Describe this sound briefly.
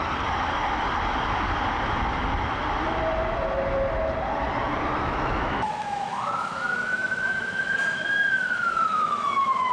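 UK police car sirens wailing. The first is a West Midlands Police Vauxhall Astra's siren in a road tunnel, with its rising sweeps over heavy traffic rumble.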